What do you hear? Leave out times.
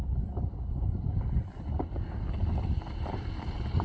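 Lada Samara hatchback on a dirt track, its engine running at low revs, under a heavy low rumble of wind on the microphone.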